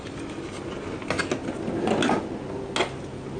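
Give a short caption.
A few scattered clicks and light knocks as a CRT television's circuit board and plastic chassis are handled by hand.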